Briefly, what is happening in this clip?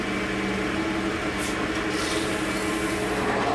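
1943 Sidney engine lathe running in its low spindle gear, about 20 RPM, with a steady gear-train hum and a few light clicks.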